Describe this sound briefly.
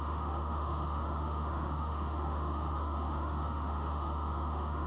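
Cessna 172's piston engine and propeller droning steadily in cruise flight, heard from inside the cabin as a low, even, muffled hum.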